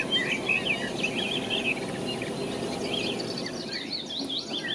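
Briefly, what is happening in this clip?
A chorus of small songbirds, many quick chirps and trills overlapping, over steady background noise.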